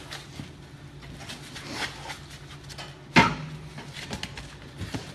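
Handling noises as a foam packing end piece is pulled off a boxed water-filtration unit with hoses attached: light rustles and clicks, and one sharp knock about three and a half seconds in. A faint steady low hum runs underneath.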